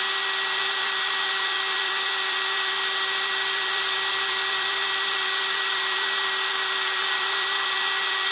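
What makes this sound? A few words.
drill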